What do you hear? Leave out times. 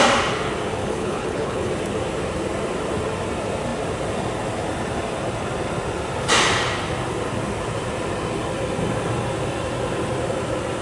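Gauge 1 model goods wagons rolling past on the track, a steady rumble of metal wheels on rails.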